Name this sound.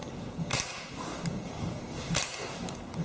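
BB pistol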